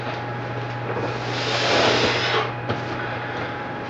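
A man breathing hard through a set of dumbbell curls: one long heavy breath swells and fades in the middle, over a steady low hum.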